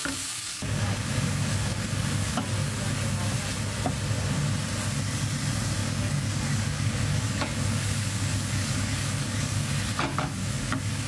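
Prawn and vegetable filling sizzling in a frying pan as a wooden spatula stirs it, with occasional scrapes and taps on the pan. A steady low hum joins the sizzle about half a second in, and the sound drops out briefly near the end.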